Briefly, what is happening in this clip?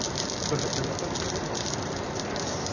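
Battered tofu slabs frying in hot oil in a stainless steel pan, sizzling steadily, with a few sharp clicks as a spatula works against the pan.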